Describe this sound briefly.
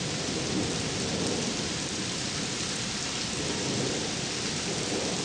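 Heavy rain falling steadily on grass, trees and standing water.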